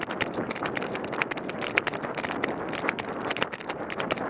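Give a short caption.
A person running hard across grass in airsoft gear: quick, irregular thuds and rattles of footfalls and gear, over a loud rushing noise of wind on a body-worn microphone.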